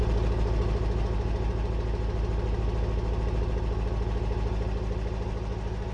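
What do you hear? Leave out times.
Range Rover Sport SVR's supercharged V8 idling steadily, heard close to its quad exhaust tips.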